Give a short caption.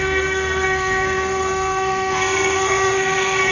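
Electric drive motor and gearbox of a radio-controlled tracked model truck whining steadily as it drives, the pitch bending slightly as the speed changes.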